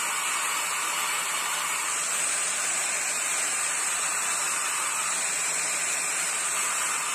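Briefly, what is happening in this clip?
Electric angle grinder running continuously with an abrasive disc pressed against the steel blade of a billhook, grinding and sharpening its edge.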